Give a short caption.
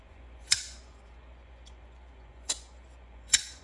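WE Knife Orpheus flipper knife being flicked open and closed. The blade snaps out of a very snappy detent and locks, and closes again, each time with a crisp click.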